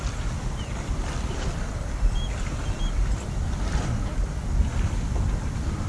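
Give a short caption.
Wind rumbling steadily on the microphone.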